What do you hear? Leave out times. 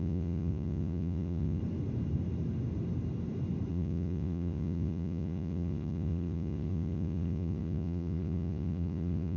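Steady in-flight cabin drone of a Boeing 737-800, heard inside the cabin over the wing: its CFM56 turbofan engines and the airflow make a deep, even noise that does not change.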